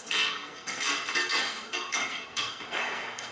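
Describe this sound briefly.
Irregular run of light clinks and scrapes as a quartz glass sleeve, held in a piece of plastic wrap, is slid slowly down into the metal UV reaction chamber.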